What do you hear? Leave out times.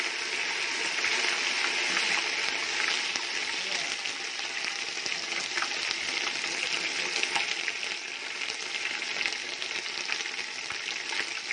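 Crushed ginger-garlic paste frying in hot oil in a metal pot.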